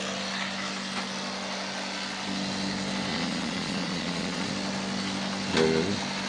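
Electric hair clippers running with a steady hum as they shave a cat's long fur. About five and a half seconds in, a short voice briefly cuts in over the hum.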